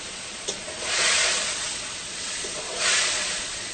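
Boiling curry gravy in a kadai hissing sharply as koi fish pieces go in, in two surges, about a second in and again near the end, each fading off; a light tap of the spatula comes just before the first.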